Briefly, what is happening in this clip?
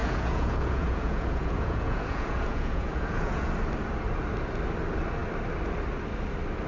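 Road noise inside a moving car's cabin.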